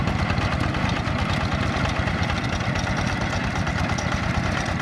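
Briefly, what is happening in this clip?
Yanmar diesel engine of a Quick G1000 two-wheel hand tractor running steadily as the tractor works through a flooded rice paddy.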